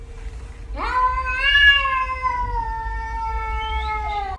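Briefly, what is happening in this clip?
A cat yowling in long drawn-out meows: a falling call first.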